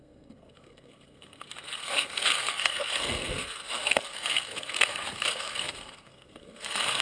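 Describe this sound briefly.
A dropped camera lying in dry grass.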